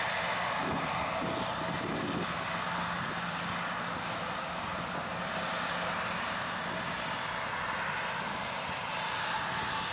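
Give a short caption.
Boeing 717-200's Rolls-Royce BR715 turbofan engines at idle thrust, a steady jet whine and rush while the airliner taxis onto the runway before its takeoff roll.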